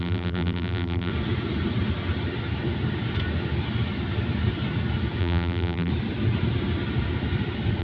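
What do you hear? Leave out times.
Car driving slowly, heard from inside the cabin: steady engine and road noise with no distinct events.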